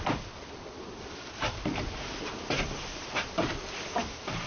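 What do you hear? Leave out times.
Irregular knocks and taps of hands catching and shifting on narrow cliffhanger ledges bolted to a wooden frame.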